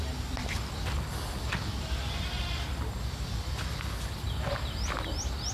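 Goats bleating faintly, with a single sharp click about half a second in and a few quick high rising chirps near the end.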